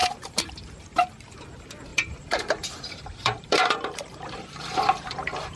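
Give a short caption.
Pond water splashing and trickling around someone standing waist-deep, with scattered short splashes and knocks as a hooked fish is handled over a metal pot.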